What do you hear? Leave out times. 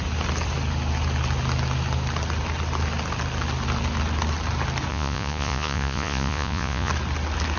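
Light rain hissing steadily over a low traffic hum.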